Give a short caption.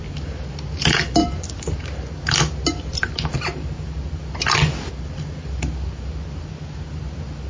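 Thick purple slime being stretched and pulled, giving a dense run of crackling, snapping clicks.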